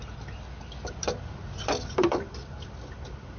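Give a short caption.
A razor blade scraping old thermostat gasket off the metal seat on the engine. It makes a run of short, sharp, irregular scrapes and clicks, about seven of them.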